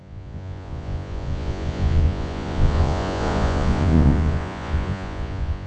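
Ocean surf breaking on a sandy beach: the wash builds from the start, peaks as a wave breaks close in about three and a half seconds in, then eases, with wind buffeting the microphone.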